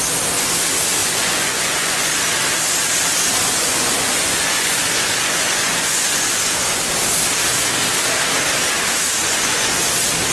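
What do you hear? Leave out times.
Steady din of a seed-packaging line's machinery: an even, hiss-like noise with a low hum underneath, unchanging throughout.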